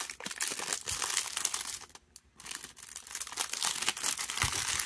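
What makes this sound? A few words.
plastic wrapper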